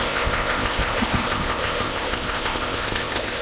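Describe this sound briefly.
Stationary bus's diesel engine idling steadily.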